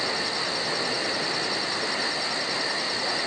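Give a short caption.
A steady chorus of swamp insects: continuous shrill trilling with a very fast, even high pulsing on top.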